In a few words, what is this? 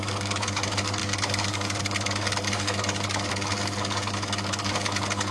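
lathe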